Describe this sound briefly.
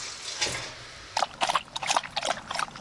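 Water running from a tap into a metal pan.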